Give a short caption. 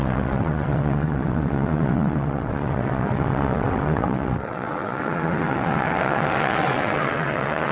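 Steady road traffic from cars driving past.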